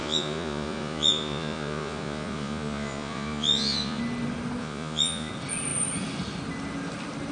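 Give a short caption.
A bird calling.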